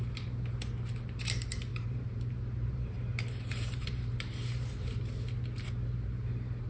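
Small scissors cutting a decal out of its sheet: faint scattered snips and paper rustles, with a louder one near the end, over a steady low hum.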